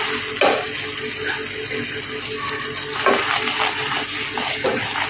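A sugar, milk and butter sauce bubbling and sizzling faintly in a nonstick frying pan as a silicone spatula stirs it. A few sharp clicks are heard, the loudest about two-thirds of a second in.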